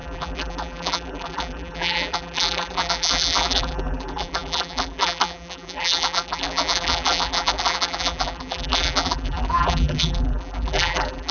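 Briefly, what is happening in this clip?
Steel retractable lattice window grille being forced with a pry bar: irregular metallic clanking, rattling and scraping of the bar against the bars and scissor links, with dull thuds as the grille is wrenched.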